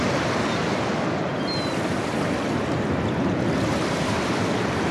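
Ocean surf: a steady wash of breaking waves.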